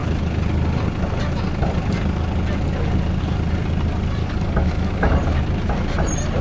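Steady low engine rumble of a heavy vehicle, like a truck running, with faint scattered clicks and a few short high chirps in the second half.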